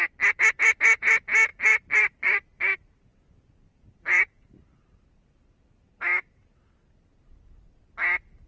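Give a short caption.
Duck quacking loudly.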